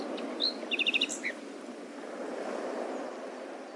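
A songbird chirping over a faint, steady background hiss: one rising chirp, then a quick run of about five short high notes and a falling note, all about a second in.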